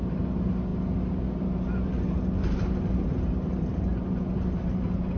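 Alexander Dennis Enviro300 bus's diesel engine idling steadily, an even low hum heard from the rear seats inside the saloon. A faint brief hiss about two and a half seconds in.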